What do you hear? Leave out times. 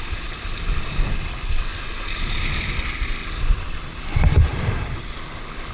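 Trash pump engine running steadily while water gushes from its discharge hose and splashes.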